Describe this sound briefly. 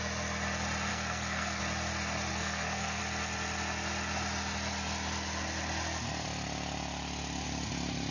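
Mitsubishi rotary tiller's small engine running steadily while tilling garden soil.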